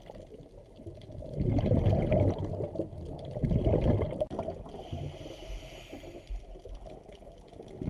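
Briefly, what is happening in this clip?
A scuba diver breathing underwater through a regulator.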